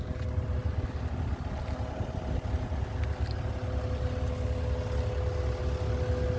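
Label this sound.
skid steer engine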